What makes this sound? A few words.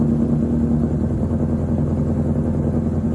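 car engine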